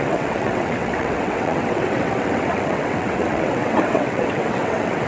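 Shallow rocky river flowing over stones and small rapids: a steady rush of water.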